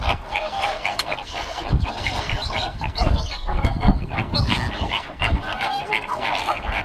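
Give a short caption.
A flock of flamingos calling all together: a continuous, loud, goose-like honking and gabbling of many overlapping voices.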